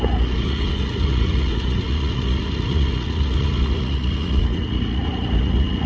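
Triumph motorcycle engine idling steadily while the bike stands still: a low, even rumble.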